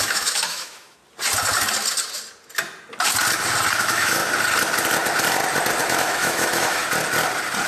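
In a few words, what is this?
snowmobile engine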